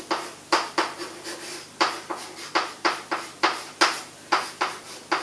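Chalk writing Chinese characters on a chalkboard: a run of short, sharp strokes and taps, about three a second.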